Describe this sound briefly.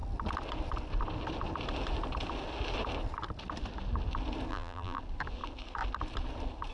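Mountain bike ride down dry dirt singletrack, heard from a GoPro on the bike: a steady low rumble of wind and tyres on the trail, with constant rattling and clicking as the bike runs over rough ground.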